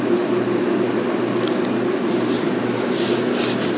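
A steady low hum with short scratchy rustles about two seconds in and again near the end, from a long-haired cat eating treats right beside the microphone.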